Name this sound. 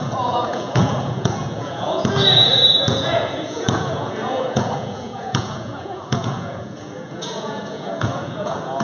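basketball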